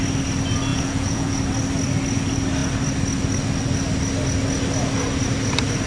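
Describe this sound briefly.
Outdoor ambience: a steady high insect drone over a constant low hum and rumble.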